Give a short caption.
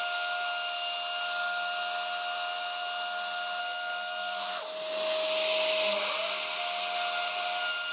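Router with a 9 mm bit running at speed, cutting slots in oak in shallow passes. The motor gives a steady high whine.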